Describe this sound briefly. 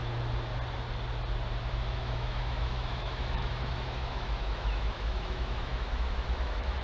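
Steady low rumble and hiss of outdoor background noise picked up by a trail camera's microphone.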